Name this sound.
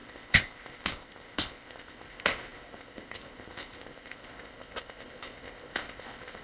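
knocks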